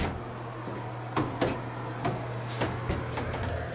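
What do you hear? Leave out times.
Front-loading washing machine during a wash cycle.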